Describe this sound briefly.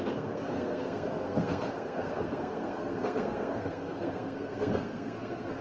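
Electric commuter train running on its line, with wheels clacking over the rail joints.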